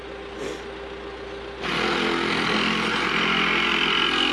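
A saw cutting through an orange plastic riser pipe: a loud, steady rasping cut starts about two seconds in and keeps going.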